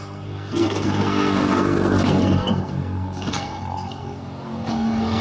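A motor vehicle's engine running, growing louder about half a second in and again near the end.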